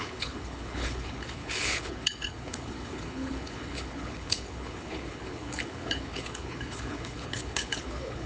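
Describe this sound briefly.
Chopsticks clicking and scraping against a ceramic rice bowl in many short, irregular taps, with chewing of rice and cured pork between them.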